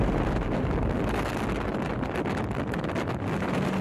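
Snowmobile engine running as it tows a loaded rescue sled over snow, with heavy wind buffeting the microphone.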